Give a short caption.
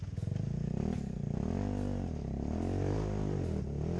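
Motorcycle engine running under way, its pitch rising and falling with the throttle.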